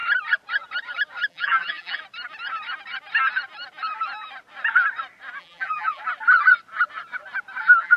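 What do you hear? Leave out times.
A large flock of waterbirds calling.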